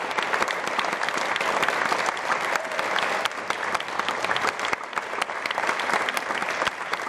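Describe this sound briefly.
Audience applause.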